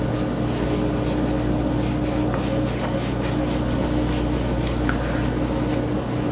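Cloth rag rubbing over a polymer pistol frame in repeated irregular wiping strokes, wiping it down after scrubbing, over a low steady hum.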